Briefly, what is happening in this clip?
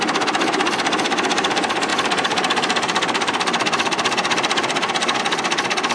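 Massey Ferguson 165's four-cylinder diesel engine idling with an even, rapid clatter.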